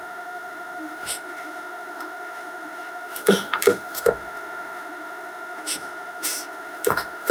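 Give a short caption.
Scattered light clicks and taps of a soldering iron tip, solder wire and a small circuit board being handled while header pins are soldered.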